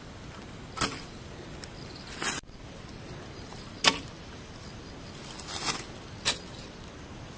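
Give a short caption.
Bamboo pieces of a hand-made bird trap clicking and knocking as they are handled, a dozen or so separate sharp taps.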